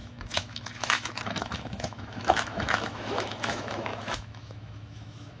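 Clear plastic sleeve pages of an art portfolio crinkling and rustling as they are handled and turned: a run of irregular crackles and clicks that dies down about four seconds in.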